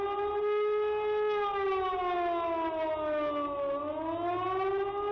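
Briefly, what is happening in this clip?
E57 electromechanical civil-defence siren sounding the German 'Warnung' public-warning signal in a test.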